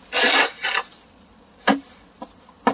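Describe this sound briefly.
Snow shovel scraping along an asphalt driveway: a string of short, separate scrapes.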